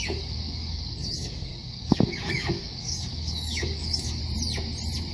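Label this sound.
squeaking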